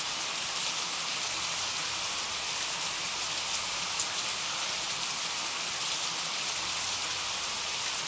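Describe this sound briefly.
Steady rain sound: an even hiss with scattered drop ticks, used as the masking track of a subliminal recording.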